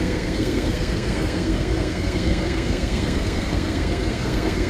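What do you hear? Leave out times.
Steady low rumbling background noise with no distinct events, the kind of ambient hum heard at a roadside.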